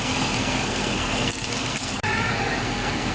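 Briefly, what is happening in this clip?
Scrambled eggs sizzling steadily in a nonstick frying pan while being stirred with a spatula, with scattered light clicks of the spatula against the pan.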